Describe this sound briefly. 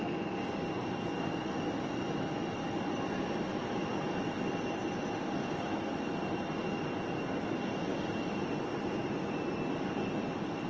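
Boeing 787-8's GEnx turbofan engines running at low power as the airliner taxies past: a steady rushing noise with high, steady whining tones.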